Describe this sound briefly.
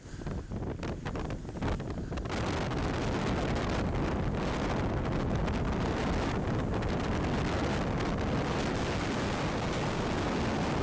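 Loud, steady wind noise on the microphone aboard a sailboat under way in a fresh breeze, with the rush of waves along the hull.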